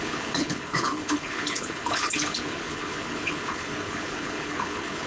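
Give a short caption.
Metal camp cookware being handled.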